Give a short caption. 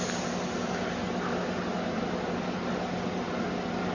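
Two long breathy hisses.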